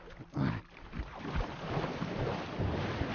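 River water splashing and churning right at the microphone as a person wades in, building to a steady rush over the last two or three seconds. A brief vocal sound about half a second in.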